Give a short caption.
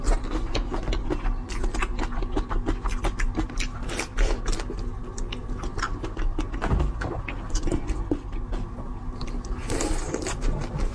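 Close-miked chewing and biting on whole shrimp, with irregular crisp crunches as the shells break.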